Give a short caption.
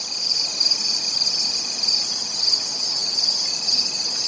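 Chorus of insects in the woods: a steady high chirring with an even pulse.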